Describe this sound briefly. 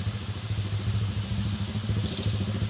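Shallow stream water rushing over a dirt track.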